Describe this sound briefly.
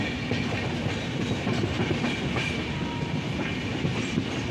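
Indian Railways passenger coach running on the track, a steady rumble with wheels clicking over rail joints, heard through an open coach window as the train draws slowly into a station.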